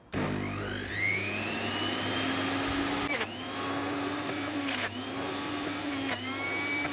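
Havells juicer mixer grinder switched on: the motor whines up to speed, then runs its juicer attachment as beetroot is pressed down the feed chute. The motor pitch sags briefly about four times under the load.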